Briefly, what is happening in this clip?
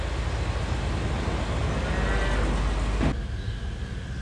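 Holstein dairy cows lowing a few short times over steady barn noise.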